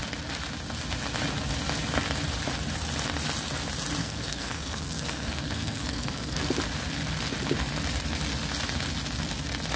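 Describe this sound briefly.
Fried rice (sinangag) sizzling steadily in a hot nonstick pan while a wooden spatula stirs and turns it, with light scraping and small clicks against the pan.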